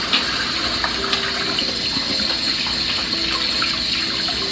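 Kitchen sink tap running steadily while hands are washed under it.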